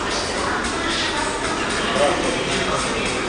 Epicentr, Zaporiz'ke Hwy, . Dnipro, Ukraine - Epicentr [Dnipro]